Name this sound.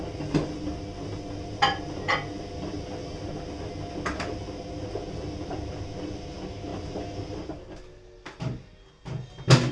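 clicks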